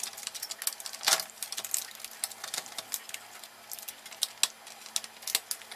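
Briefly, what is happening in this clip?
Dense, irregular clicking and tapping of plastic and metal laptop parts being handled and snapped back together during reassembly, played back fast.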